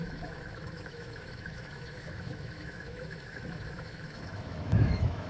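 Steady background of moving water with a low hum underneath, and a brief louder low rumble about five seconds in.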